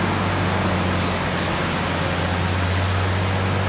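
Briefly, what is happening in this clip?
Rotochopper B66 wood grinder running as it grinds scrap lumber fed by a Caterpillar 320E excavator: a loud, steady machine noise with a deep engine hum.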